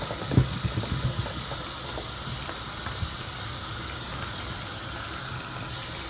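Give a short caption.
Soap foam in a sink fizzing and crackling under a running tap, as hands squeeze and squish a soapy sponge in the suds.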